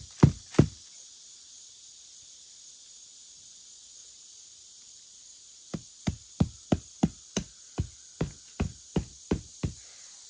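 Evenly spaced heavy thuds, about three a second, in two runs: one ending about a second in and one from about six to ten seconds in. A steady high drone of insects runs underneath.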